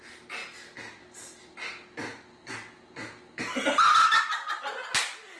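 A rhythmic beat of short strokes, about two a second, over a steady hum. About three seconds in, it gives way to loud voices and laughter with squealing.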